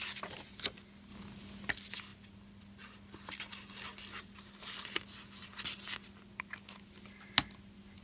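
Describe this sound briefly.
Paper rustling and scraping as hands press and smooth a photo print down onto a painted journal page.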